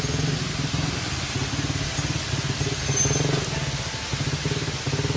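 A motor vehicle engine running with a fast, rough pulse, swelling and easing in spells of about a second with short dips between. It drops away shortly before the end.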